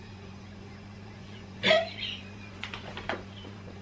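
Women's stifled laughter: one sudden sharp gasping burst about two seconds in, then a few shorter breathy bursts, over a steady low hum.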